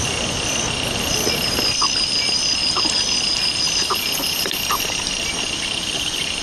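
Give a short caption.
Night insects chirping.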